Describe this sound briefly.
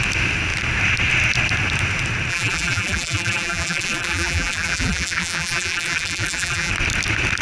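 Wind and water noise on the camera of a windsurfer under way: a steady rushing hiss with a low rumble and many small crackles of spray and chop hitting the rig and board.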